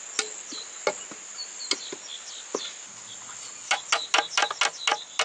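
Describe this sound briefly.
Steady high chirring of insects.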